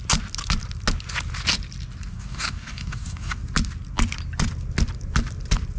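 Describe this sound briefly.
A screw-in tree step being spun by hand into a pine trunk: irregular sharp clicks and creaks as its threads bite into the bark and wood.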